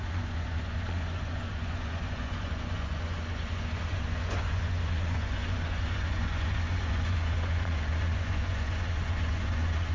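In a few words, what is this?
truck engine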